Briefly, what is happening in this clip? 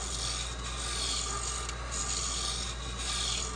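Lathe gouge cutting a spinning bloodwood pen blank: a continuous rasping scrape of the tool on the wood as it is turned down, over a steady low machine hum.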